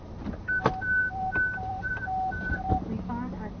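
Fire dispatch alert tones over a radio scanner: a high and a low tone alternating, about an octave apart, from about a second in until about three seconds in, the hi-lo signal that announces a dispatch. A thump at the very start.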